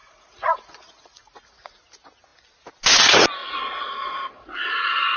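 A single shot from a scoped hunting rifle about three seconds in, followed by two long, high squeals from the wild boar it hit.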